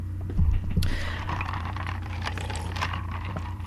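A few faint scattered clicks and light taps, a cluster about half a second to a second in and lighter ones later, over a low steady hum.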